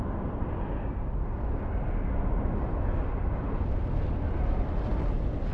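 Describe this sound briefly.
Deep, steady rumble of a volcanic eruption's pyroclastic flow and rising ash cloud. It slowly grows louder.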